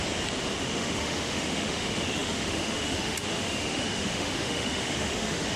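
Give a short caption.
Mountain stream water rushing steadily.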